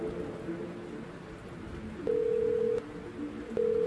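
Sparse passage of a trap-style instrumental beat: a single steady tone, like a dial tone, sounds twice, about two seconds in and again near the end, over a soft rain-like hiss.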